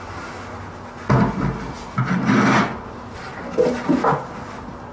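Plywood box being tipped over and handled on a workbench: a sharp wooden knock about a second in, then a short scraping rub of wood on the bench, then a few lighter knocks.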